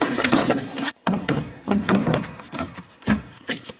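Close handling noise: rubbing and clattering as a John Deere StarFire 6000 GPS receiver is carried down a tractor's metal steps, with scattered knocks and a couple of sharper ones near the end.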